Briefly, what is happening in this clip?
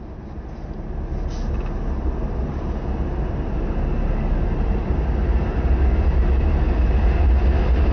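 Norfolk Southern intermodal freight train approaching and passing.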